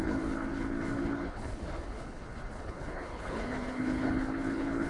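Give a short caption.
Hero XPulse 200 single-cylinder motorcycle on the move: steady engine and road noise.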